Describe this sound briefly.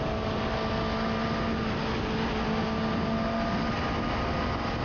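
Motorcycle engine running while riding, its note mostly steady with a few small shifts in pitch, over a constant rush of road noise.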